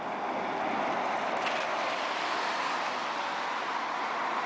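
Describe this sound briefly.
A road vehicle passing close by.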